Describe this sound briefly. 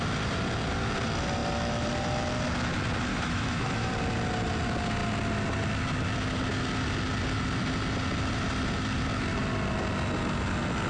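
Car driving: steady road noise with an engine hum whose pitch drifts slowly up and down.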